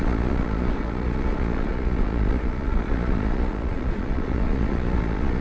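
Wind buffeting the rider's microphone over the steady running of a Triumph Scrambler 400 X's single-cylinder engine, cruising in third gear.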